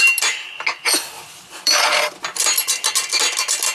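Hydraulic jack of a shop press being run down to compress a transmission clutch drum's spring retainer: a rapid, even clicking with a short lull about a second in, starting again sharply just before halfway.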